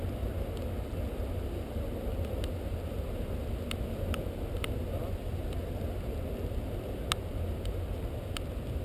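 Steady low outdoor rumble with no speech, with about ten sharp ticks scattered through it; the loudest comes about six and a half seconds in.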